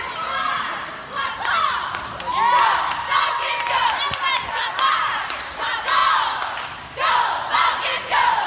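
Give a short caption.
Cheerleading squad shouting a cheer together, a string of short loud rhythmic calls.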